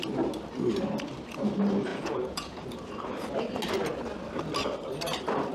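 Eating sounds at a table: many small irregular clicks from chewing and from chopsticks and spoons touching bowls and plates, with faint voices underneath.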